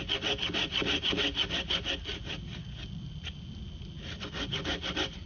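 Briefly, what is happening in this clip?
Hand saw cutting through a log, worked back and forth in several bouts of rapid strokes with short pauses between them.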